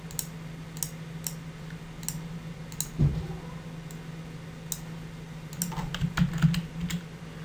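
Scattered clicks and taps of a computer keyboard and mouse, with a soft low thump about three seconds in and a quick cluster of clicks around seven seconds, over a faint steady low hum.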